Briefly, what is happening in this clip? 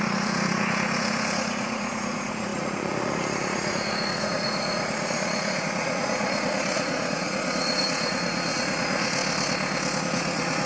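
Diesel-hauled passenger train passing close by, its engine running steadily, with a thin high-pitched whine over part of the pass.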